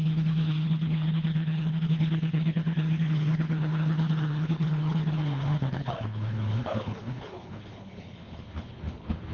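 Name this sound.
tractor engine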